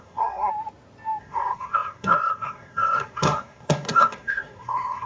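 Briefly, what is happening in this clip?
A whistled tune of short notes that step up and down in pitch, with sharp taps scattered among them.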